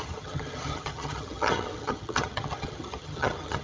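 A rubber stop being worked loose from a plastic trim panel by hand: a handful of small clicks and rubbing, with one sharper click a little under two seconds in.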